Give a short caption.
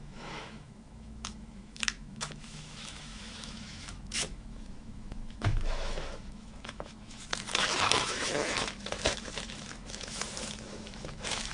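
Clear plastic shrink-wrap being torn and peeled off a vinyl LP sleeve, crinkling and crackling.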